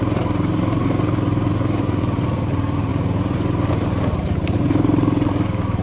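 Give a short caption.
Motor scooter engine running steadily at low speed over a rough stony track.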